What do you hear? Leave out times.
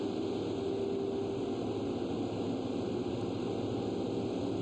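Ingersoll Rand double-drum asphalt roller running, its diesel engine a steady drone.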